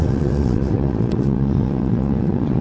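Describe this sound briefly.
A car driving, heard from inside the cabin: a steady low rumble of engine and tyre noise.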